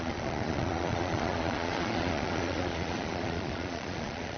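Shallow sea surf washing in over wet sand, a steady rushing noise that swells about a second in and eases off toward the end.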